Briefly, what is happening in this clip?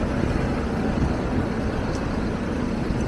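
Steady city street traffic and road noise heard from a moving bicycle.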